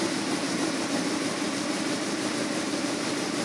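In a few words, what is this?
motorcycle engine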